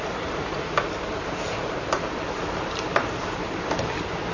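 Close-miked eating sounds of people eating rice by hand: soft chewing and mouth clicks, a few sharp smacks about a second apart, over a steady low hiss.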